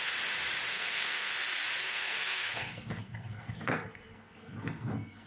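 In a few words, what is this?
air drill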